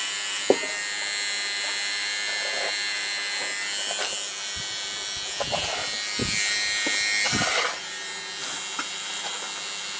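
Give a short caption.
Electric hair trimmer buzzing as it cuts along the hairline at the temple.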